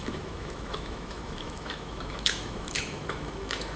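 Close-up eating sounds: bites and chewing on a crispy battered fried chicken wing, with a few sharp separate crunches, the loudest about two and a half seconds in.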